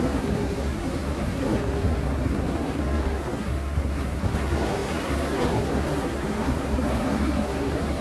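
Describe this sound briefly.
Steady wind noise on the microphone over the wash of small sea waves against the shore rocks.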